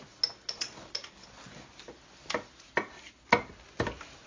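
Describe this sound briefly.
The hydraulic power unit of a pipe-bursting rig hums steadily.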